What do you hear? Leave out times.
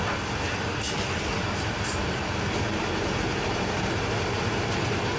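Isuzu Erga Mio bus's inline-six diesel engine running under way, heard from inside the cabin.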